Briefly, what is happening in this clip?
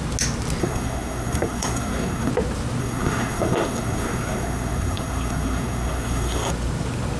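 Plastic wiring-harness connectors and leads of a 9005 LED headlight kit's CANbus decoder being handled and plugged together: scattered small clicks and rustles.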